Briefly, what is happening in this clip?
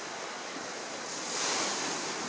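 Ocean surf breaking on a sandy beach.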